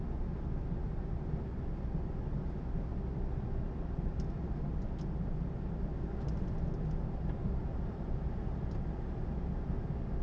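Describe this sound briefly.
Steady drone of a lorry's engine and road noise heard inside the cab while cruising on a motorway, with a few faint ticks now and then.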